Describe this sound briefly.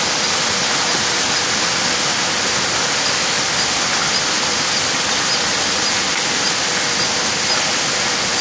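Insects calling outdoors: a constant high-pitched drone.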